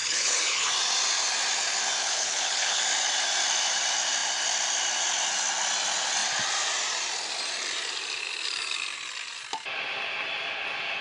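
Corded electric chainsaw running flat out with its chain cutting through a log, a dense, steady whine and rasp that starts suddenly. Near the end the sound changes abruptly and runs on a little thinner.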